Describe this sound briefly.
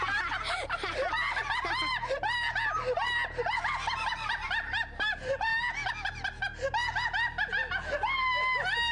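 Several people laughing without a break: quick, overlapping rising-and-falling bursts of giggling.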